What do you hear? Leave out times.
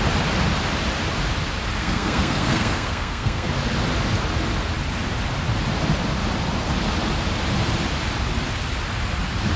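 Small waves washing onto a sandy beach.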